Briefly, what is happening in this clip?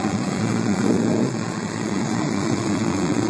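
Can-Am Spyder three-wheeled motorcycles with Rotax V-twin engines passing one after another at slow parade speed: a steady drone of several engines mixed with tyre noise.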